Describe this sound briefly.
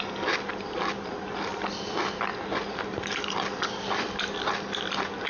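Close-miked eating by hand: wet chewing of rice and Malabar spinach curry, with many small mouth clicks and smacks. A faint steady hum sits underneath.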